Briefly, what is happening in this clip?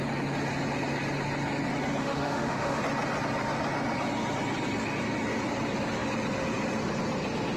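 Heavy truck diesel engine running steadily.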